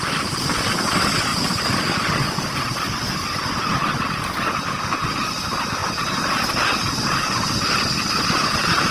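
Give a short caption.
Motorcycle engine running steadily at cruising speed, heard from the rider's seat, with continuous wind and road noise over it.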